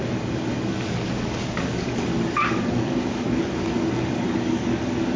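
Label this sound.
lab equipment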